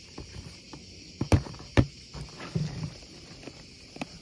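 Plastic paint dropper bottles clicking and knocking as they are handled in their cardboard box: two sharp knocks about a second and a half and two seconds in, with lighter taps around them.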